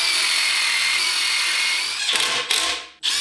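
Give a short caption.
Cordless drill driving screws into half-inch plywood.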